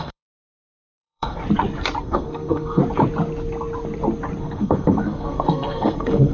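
A boat motor humming steadily while the boat moves slowly, with water lapping and knocking against the hull. The sound cuts out completely for about a second near the start.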